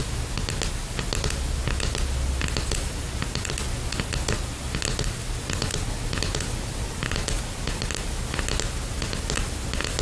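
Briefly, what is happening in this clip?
Long fingernails tapping quickly on a clear diving mask's lenses and frame.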